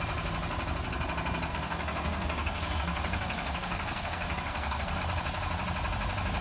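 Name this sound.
spray gun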